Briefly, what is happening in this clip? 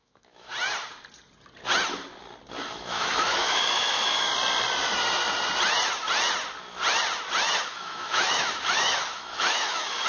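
A new L5 electric paddle mixer churning joint compound in a plastic bucket.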